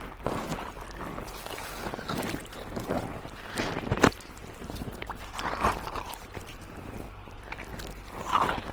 river Drava, Dvorjane - feet playing water, stones, sand, mud, microphones